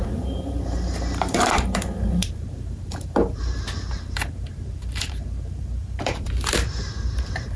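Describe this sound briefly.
Wooden chopsticks clicking and tapping against a plastic food tray and a paper cup as dumplings are lifted out: about ten sharp, scattered clicks.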